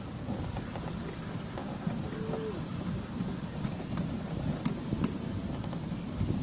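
Ride-on miniature steam railway train running along its track, heard from the car right behind the locomotive: a steady low rumble and clatter with scattered clicks, and a couple of sharper knocks about four and a half seconds in.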